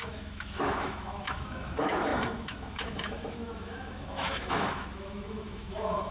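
Light, irregular metallic clicks and taps of hand tools (hex key and spanner) against the engine's timing-belt tensioner and sprocket, with a few soft brushing noises between them over a faint steady hum.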